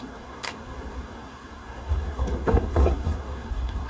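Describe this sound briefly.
Scattered clicks, knocks and light rattles of hand tools and plastic and metal parts being handled while a Husqvarna 357XP chainsaw is taken apart on a workbench.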